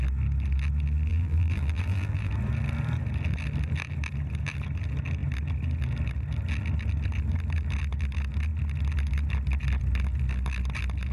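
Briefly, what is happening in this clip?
Polaris snowmobile engine running steadily as the sled is ridden over snow, heard close up from a camera mounted on the sled's hood.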